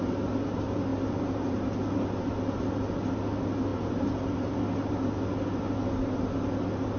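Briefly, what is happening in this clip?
Steady low hum of a motor-driven appliance running in a small room, unchanging in pitch and level.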